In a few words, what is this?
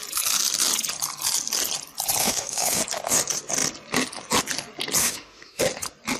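crunching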